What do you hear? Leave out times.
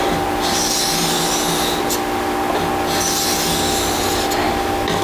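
A 1,000-grit sharpening stone on an Edge Pro guide arm being cleaned by rubbing a thin flat piece along its face. There are about four long, even scraping strokes with short pauses between them.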